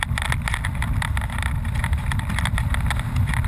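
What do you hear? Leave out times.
Wind rumbling on an action camera's microphone, with rattles and knocks as it is ridden over a rough, stony dirt trail.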